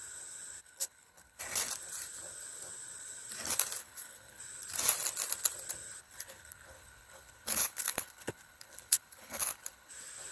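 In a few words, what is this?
ferro rod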